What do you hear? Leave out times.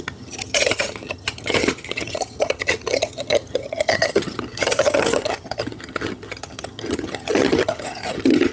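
Crispy refrozen carbonated-ice "pillow" being bitten and chewed, giving a long run of sharp, irregular crunches.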